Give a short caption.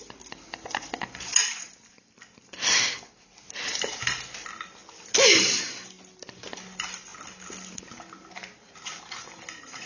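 A metal fork and spoon clink and scrape against a ceramic dinner plate in irregular bursts.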